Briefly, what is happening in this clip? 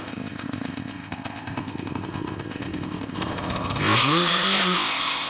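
Chainsaw cutting through a fallen log.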